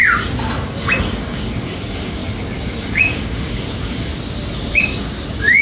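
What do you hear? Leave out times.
Caged Javan myna (jalak kerbau) singing.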